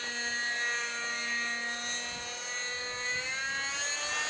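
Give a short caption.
Nitro engine and rotors of a G-Smart 18-size RC helicopter running at flying speed: a steady, loud high whine whose pitch shifts slightly up and down.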